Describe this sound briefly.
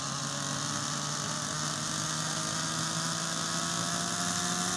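Nitro-powered radio-controlled helicopter's engine and rotor running on the ground, the pitch rising slowly and growing louder as it spools up.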